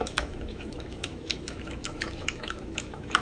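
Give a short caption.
Eggs being beaten with a small wire whisk in a bowl. The whisk taps and clicks against the bowl in quick, uneven strokes.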